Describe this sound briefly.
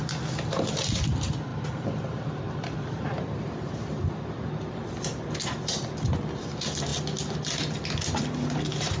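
Protective paper film being peeled off an acrylic panel of a makeup beauty case.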